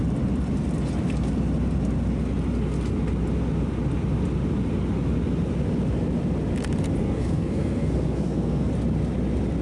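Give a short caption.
Steady low drone inside the cabin of an Airbus A320-232 airliner in flight, from its IAE V2500 engines and the rush of air, with a few faint brief clicks.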